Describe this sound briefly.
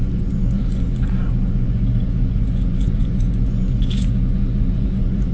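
A steady low mechanical drone, like a motor or engine running without a break, with a few faint clicks and ticks over it.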